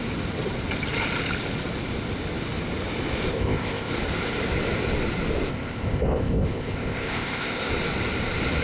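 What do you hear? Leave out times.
Small waves washing in over a rocky shoreline.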